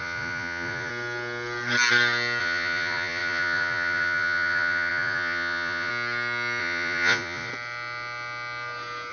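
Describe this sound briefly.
An old Wahl magnetic-motor hair clipper humming steadily while its blades are grabbed and held by hand. The motor keeps humming against the stalled blades, which shows its low torque.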